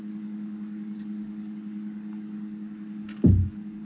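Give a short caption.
Boat motor humming steadily while trolling.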